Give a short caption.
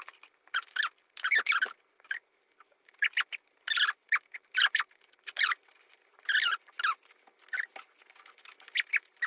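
A person eating a bowl of rice close to the microphone.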